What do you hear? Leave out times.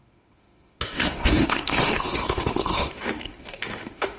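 Loud, wet slurping of a thick M&M candy soup.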